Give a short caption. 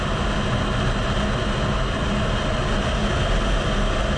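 Yamaha MT-09's three-cylinder engine running hard at speed, heard under heavy wind noise on the bike-mounted camera's microphone.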